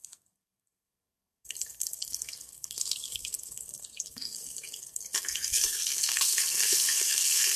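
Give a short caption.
Oil and red paste sizzling in a metal pot over a wood fire while being stirred.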